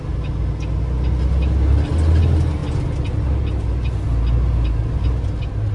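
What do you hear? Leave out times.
Semi truck's diesel engine running, heard from inside the cab while driving, swelling louder at times.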